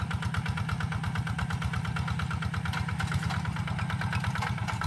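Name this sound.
hand tractor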